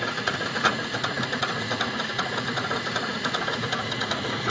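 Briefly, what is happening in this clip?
Kite-line winch running steadily as line pays out over its capstan, a continuous mechanical sound with fine rapid ticking from the gears.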